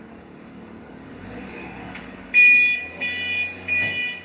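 Livestock truck's reversing beeper sounding as the truck backs up: from about halfway in, three beeps of roughly half a second each, over the low running of the engine.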